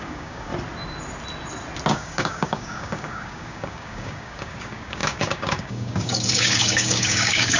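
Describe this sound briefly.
Water poured into a stainless steel sink and running down its drain and hose: a leak test of the newly fitted drain. A few clicks come first.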